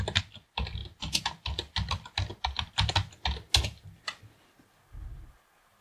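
Typing on a computer keyboard: a quick, uneven run of keystrokes, then one separate keystroke about four seconds in.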